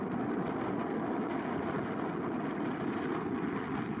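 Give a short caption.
ATR 72-600's twin Pratt & Whitney PW127 turboprops at takeoff power during the takeoff roll up to rotation: a steady, loud propeller and engine noise, mixed with wind buffeting the microphone.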